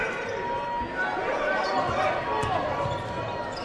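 Basketball being dribbled on a hardwood court, with the voices and shouts of players and crowd in the arena.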